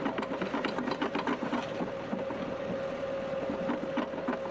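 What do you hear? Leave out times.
Diesel engine of heavy equipment running steadily near idle.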